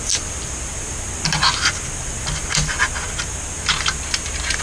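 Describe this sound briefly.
Scattered light clicks and taps, about half a dozen, from hands handling a small wire connector and parts against a monitor's sheet-metal chassis.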